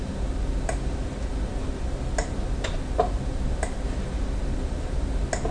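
Computer mouse buttons clicking, about six separate clicks spaced irregularly, over a steady low background hum.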